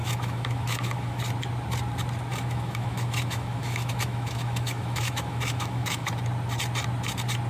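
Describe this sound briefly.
Scissors snipping short cuts into the edge of a strip of construction paper to make a fringe: many small, irregular snips one after another. A steady low hum runs underneath.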